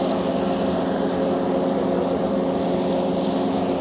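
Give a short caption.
Rescue hovercraft's engines and propeller running at speed: a steady drone with a constant pitch and a rushing hiss.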